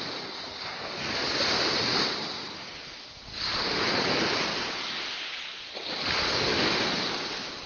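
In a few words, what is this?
sea waves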